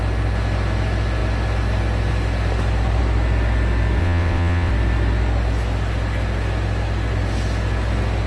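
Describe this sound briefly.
A steady low mechanical hum, constant throughout, with a few faint clicks.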